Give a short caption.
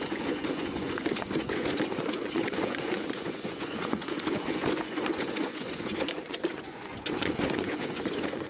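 Mountain bike running fast downhill on a rough enduro trail: tyres rolling over dirt, roots and rocks, with a steady rush of noise and constant clattering knocks from the bike.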